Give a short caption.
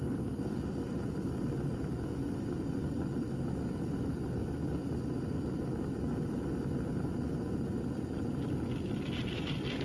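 A steady low rumble throughout.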